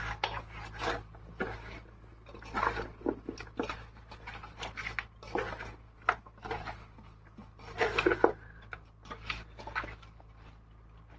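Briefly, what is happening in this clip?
Hands squeezing and mixing raw turkey pieces with sliced onions and spice powder in a metal pot: irregular wet crunching and squelching. A low steady hum runs underneath.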